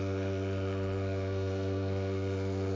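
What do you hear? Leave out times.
Red Rhino two-stroke scooter engine running at steady high revs.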